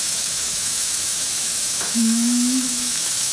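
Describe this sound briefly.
Slices of Sendai wagyu beef sizzling steadily on a tabletop grill plate.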